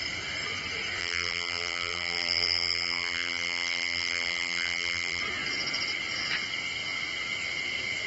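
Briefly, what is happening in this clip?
Steady chorus of insects around a rice paddy, several high trilling pitches held together without a break.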